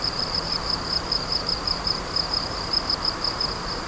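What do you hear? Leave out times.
Insect stridulating in a continuous high-pitched trill of rapid pulses that never stops.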